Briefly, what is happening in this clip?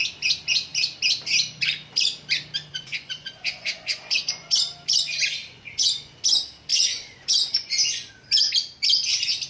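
Caged long-tailed shrike (cendet) singing loudly and without pause, a dense chattering of mimicked sparrow-like chirps.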